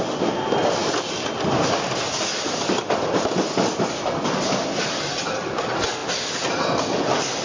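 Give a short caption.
Dense, continuous clattering and rattling of plastic and metal parts being handled and pulled loose as a pachinko machine's frame is stripped by hand.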